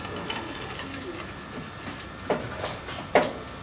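Tail lift of a box truck beginning to swing open, with two sharp creaking clunks near the end.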